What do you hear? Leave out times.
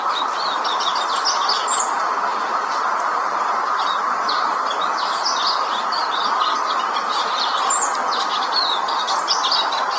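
Eurasian siskins twittering: a run of many short, high chirps with a few downward-slurred notes, over a steady rushing background noise.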